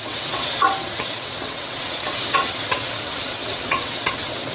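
Shell-on prawns sizzling in hot garlic oil in a stainless steel wok while a wooden spatula stirs them, scraping and knocking against the pan several times over the steady hiss.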